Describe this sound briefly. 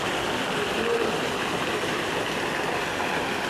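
Steady rush of the fast-flowing Neretva river.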